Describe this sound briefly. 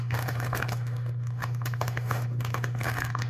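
Plastic snack bags crinkling and crackling as they are handled, in a long run of small irregular crackles.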